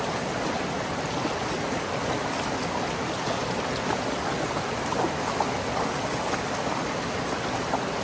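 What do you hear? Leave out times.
Shallow creek water running steadily, with a few light splashes now and then.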